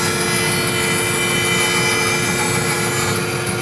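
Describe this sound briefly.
Bandsaw running and resawing a hardwood board into thin strips: a steady machine hum with fixed tones as the blade cuts.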